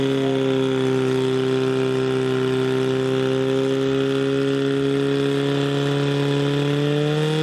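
Portable fire-sport pump engine running flat out at a steady high pitch, under load as it pumps water through the attack hoses. The revs rise slightly near the end.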